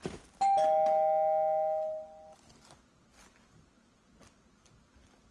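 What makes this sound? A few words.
doorbell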